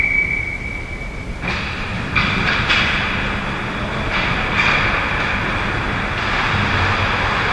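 Ice hockey skates scraping and carving on rink ice, several strokes after a steady high tone that lasts about the first second and a half.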